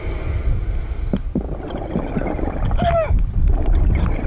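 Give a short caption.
Scuba diver breathing through a demand regulator.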